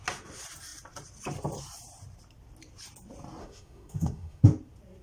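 Paper pages of an activity book being turned by hand: rustling and sliding strokes of paper, with one short thump a little past three-quarters of the way through.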